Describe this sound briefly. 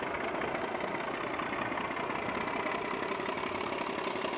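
Model diesel road-switcher locomotive running along the layout track: a steady engine-like rumble with rolling noise from the wheels on the rails.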